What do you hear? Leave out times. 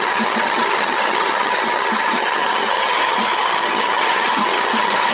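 CNC router spindle running with a steady whine while its bit cuts an outline into a wooden plaque.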